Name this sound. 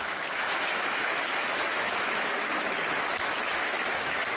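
applause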